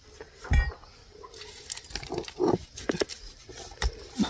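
Rock-breaking work: one sharp, hard knock just under a second in, then scattered light clicks and clatters of loose stone.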